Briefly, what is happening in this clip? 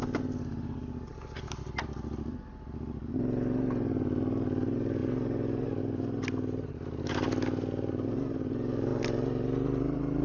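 Yamaha Ténéré 700's parallel-twin engine pulling under load up a steep dirt hill climb.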